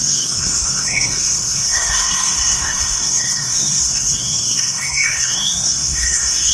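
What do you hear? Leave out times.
A steady high-pitched insect drone, with birds chirping over it.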